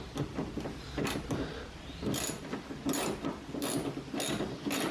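Hand ratchet clicking in short repeated strokes as it turns a fastener holding a car's front bumper at the wheel well. The strokes are fainter at first, then louder and more regular, roughly one a second, from about halfway through.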